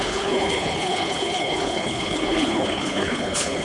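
Singapore MRT train running at the station: a steady rail rumble with several high, level whining tones over it.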